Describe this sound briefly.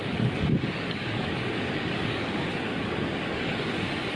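Steady rain falling on a wooden balcony deck and glass railing panels.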